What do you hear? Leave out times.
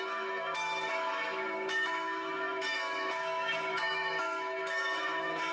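Several church bells swinging and ringing together in a full peal, heard up close inside the belfry: clapper strikes follow one another densely, their ringing tones overlapping steadily.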